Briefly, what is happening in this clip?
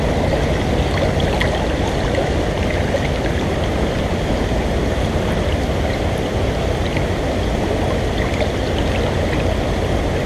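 Creek water rushing steadily over a shallow riffle.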